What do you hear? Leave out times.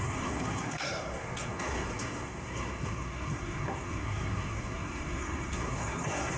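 Hammer taps on a steam locomotive's running gear and fittings.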